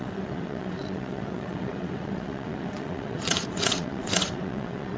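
Camera handling noise: three short, sharp clicking rustles in quick succession about three and a half seconds in, over a steady low background hum.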